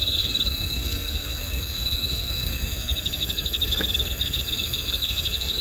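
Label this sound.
insects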